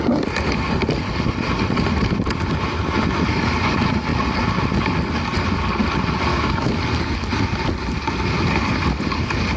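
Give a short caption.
Dog sled gliding over packed snow: the runners hiss and scrape steadily, with frequent small knocks and rattles from the sled, and wind buffeting the microphone.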